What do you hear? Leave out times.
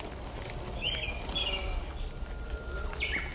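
Bird chirps, short and high-pitched, repeating several times over steady outdoor background noise.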